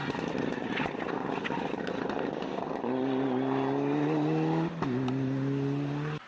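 Mitsubishi Lancer Evolution IX rally car's turbocharged four-cylinder engine coming off the throttle into a bend with a string of sharp pops and bangs. It then accelerates hard with the revs rising, shifts up about two seconds later, and climbs again until the sound cuts off abruptly near the end.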